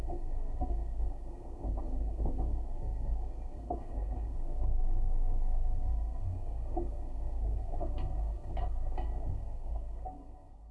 Tent University of Kansas, Lawrence, Kansas, USA - KU Tent
Geophone recording from metal support of tent erected in front of Stauffer-Flint Hall at University of Kansas to allow students to study outdoors.